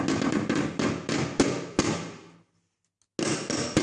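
Small toy drum being beaten rapidly and loudly with a stick by a child, in two flurries of hits separated by a short break about two and a half seconds in.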